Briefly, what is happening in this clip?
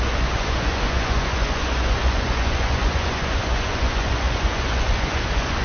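Steady rushing of flowing water, an even hiss without breaks.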